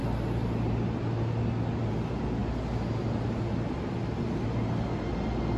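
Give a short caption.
JR West commuter electric train pulling out of the platform.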